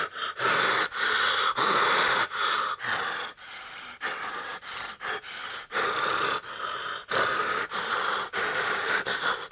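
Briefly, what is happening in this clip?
A person breathing in fright: rapid, uneven gasping breaths in and out, one after another.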